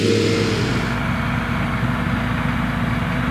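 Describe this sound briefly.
Massey Ferguson 7715 Dyna VT tractor's six-cylinder diesel engine running steadily as the tractor drives across the field.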